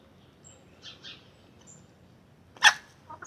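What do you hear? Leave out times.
Chickens pecking feed off a concrete floor, their beaks tapping faintly.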